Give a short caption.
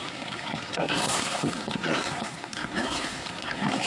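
A serving spoon stirring and ladling thick chicken and dumplings from a pot, with about a dozen sharp clinks of the spoon against the pot and bowl over a steady hiss.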